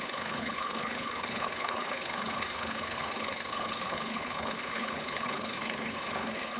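Small electric bench saw running with a steady motor whine and hum as a thin wooden strip is fed through it; the whine stops near the end.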